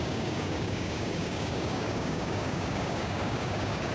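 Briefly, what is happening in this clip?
Steady rush of water pouring from an overflowing lake.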